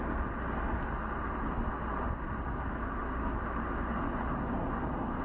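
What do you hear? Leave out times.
2015 Subaru WRX's turbocharged flat-four heard at its stock quad-tip exhaust.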